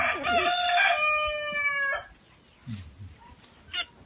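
A rooster crowing once: a few short opening notes, then a long held note of about two seconds that stops sharply. A brief high squeak comes near the end.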